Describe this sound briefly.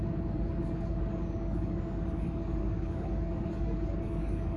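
Scania K230UB bus heard from inside the passenger cabin, its diesel engine idling with a steady, even hum while the bus stands still.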